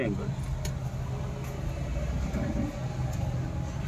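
A short falling vocal sound right at the start, then a steady low hum of a running motor, with faint voices behind it.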